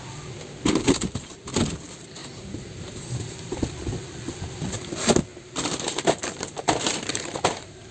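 Plastic snack-chip packets crinkling and cardboard box flaps rustling as they are handled, in irregular crackly bursts that start about half a second in.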